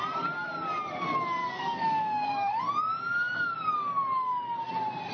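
Emergency vehicle siren on a slow wail, twice rising quickly in pitch and then falling slowly, and starting to rise again at the very end.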